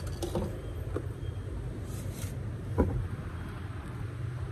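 Welding cable and electrode holder being handled on a tiled floor: a few light clicks, a brief hiss, then a single knock about three seconds in, over a steady low hum.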